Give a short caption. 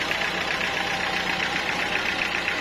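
Band sawmill's engine running steadily with a fast, even pulse, the saw idling between cuts rather than in the wood.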